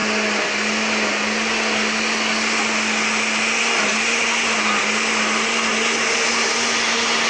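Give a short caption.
Electric countertop blender running at full speed, pureeing chopped vegetables into a green smoothie. A steady motor whine with a hiss of churning liquid.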